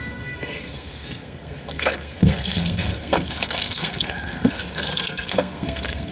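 Bare hands squeezing and kneading raw sardines in vinegar in a bowl, giving wet squelching and dripping, after a pour of vinegar at the start. This is the vinegar wash of the fish for kinilaw. A single sharp knock a little under two and a half seconds in is the loudest sound.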